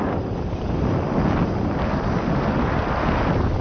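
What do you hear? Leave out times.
Wind rushing over the camera's microphone as a mountain bike descends a dirt singletrack, over the low rumble of the tyres on the dirt.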